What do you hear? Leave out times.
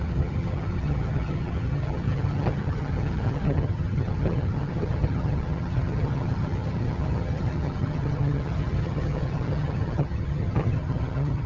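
Road and wind noise inside the cab of a moving Chevrolet pickup, with small clicks and rattles.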